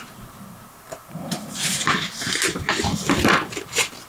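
Paper and thin card rustling and scraping as a folded poster is slid out of a cardboard sleeve: a run of crinkles and scrapes starting about two seconds in, the loudest just before the end.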